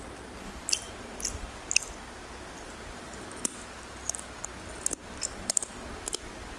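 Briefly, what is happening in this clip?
Close-miked eating sounds: a hand mixing rice and curry on a plate and mouthfuls being chewed, with many short, sharp clicks scattered throughout.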